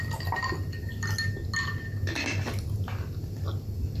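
Peach iced tea poured from a bottle into a glass, with several light clinks and a brief ringing of glass.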